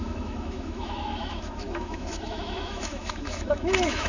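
Goats bleating faintly against low background chatter, with a short arching bleat near the end and a few soft ticks.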